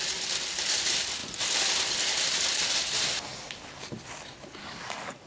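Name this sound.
aluminium foil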